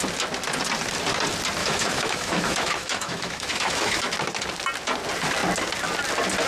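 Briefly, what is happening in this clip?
Large hail falling hard: a dense, continuous clatter of hailstones striking the vehicle and the ground.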